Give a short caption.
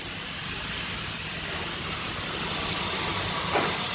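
Big humanoid robot's leg drive motors whining with a high hiss as it walks.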